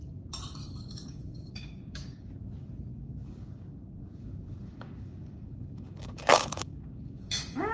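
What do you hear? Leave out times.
Metal spoon clinking and scraping in a bowl of dried black soldier fly larvae, in scattered light taps.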